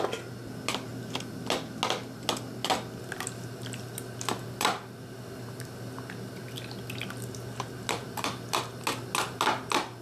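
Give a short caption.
A metal slotted spoon tapping and clinking against a stainless steel pot, a plastic canning funnel and glass jars as shredded zucchini is spooned into the jars.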